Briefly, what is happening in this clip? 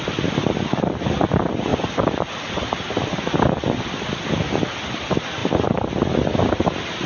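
Tiu Kelep waterfall pouring into its pool close by, a loud steady rush of falling water, with wind buffeting the microphone in uneven gusts.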